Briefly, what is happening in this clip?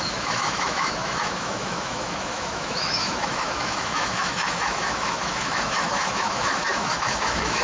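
Small paintbrush working oil paint onto canvas: runs of quick, scratchy strokes and dabs, with short pauses between them.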